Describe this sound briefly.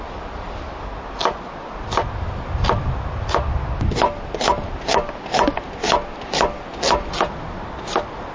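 Knife slicing a carrot into rounds on a wooden cutting board.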